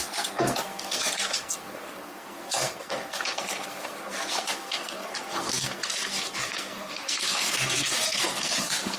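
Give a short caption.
Clear plastic protective film crinkling and rustling as it is pulled off a Dell XPS 13 laptop, among many sharp clicks and crackles.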